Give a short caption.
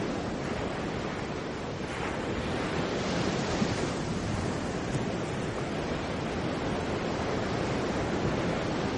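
Sea waves breaking and washing up a sandy beach.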